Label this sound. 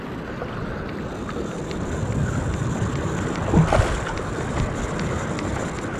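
wind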